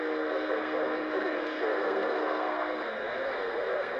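CB radio receiving a crowded band during rough skip conditions: loud static with several garbled, warbling voices talking over one another. A steady tone runs under it and stops about three seconds in.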